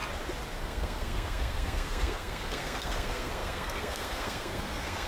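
Steady wind noise with a low rumble of wind buffeting the microphone, and a few faint ticks in the second half.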